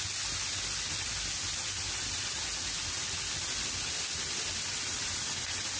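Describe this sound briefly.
Onions and red and green peppers sizzling as they sauté in olive oil in a pan: a steady frying hiss. A few light knocks against the pan come through.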